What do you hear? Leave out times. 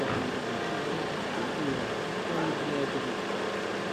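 Street ambience.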